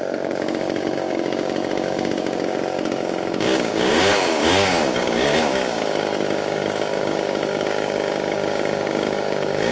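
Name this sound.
chainsaw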